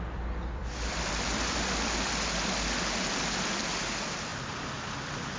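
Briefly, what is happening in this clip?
A low rumble of road traffic.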